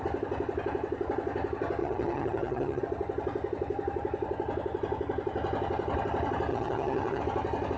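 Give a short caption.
Engine of a mobile circular saw bench running steadily with a rapid, even throb, the saw blade spinning free between cuts.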